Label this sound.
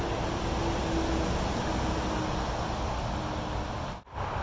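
road traffic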